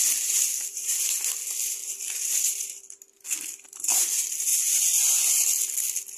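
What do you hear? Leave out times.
Plastic shopping bags and plastic-wrapped groceries rustling and crinkling as they are handled and unpacked, in irregular bursts with short pauses.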